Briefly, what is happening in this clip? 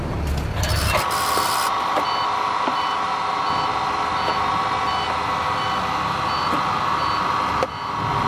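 Low rumble with many scattered clicks.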